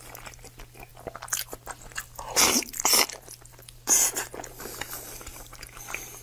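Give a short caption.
Close-miked eating of a braised beef hoof: irregular biting and chewing of sticky skin and tendon.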